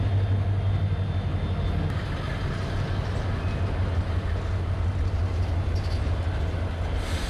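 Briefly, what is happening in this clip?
Two CC 205 diesel-electric locomotives working in double traction, running past at close range with a long coal train: a steady low engine drone, with a few sharp clacks of wheels over the rails.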